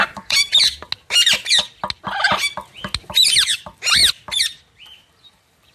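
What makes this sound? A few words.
parrot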